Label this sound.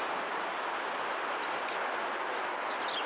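birds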